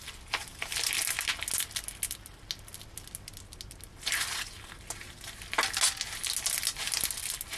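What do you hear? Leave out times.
Crunchy, gritty-textured slime being squeezed, stretched and pressed flat by hand, giving a dense crackling and crinkling.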